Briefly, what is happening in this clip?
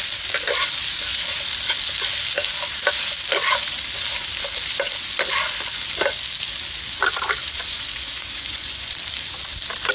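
Food sizzling in a non-stick frying pan while a metal spatula stirs it, with irregular sharp clicks and scrapes of the spatula against the pan.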